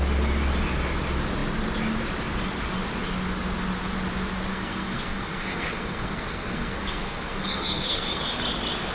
楓港溪, 南迴公路, Shizi Township - Morning next to the highway
Beside the road, stream, in the morning, Traffic sound, Bird call, Morning next to the highway
Binaural recordings, Sony PCM D100+ Soundman OKM II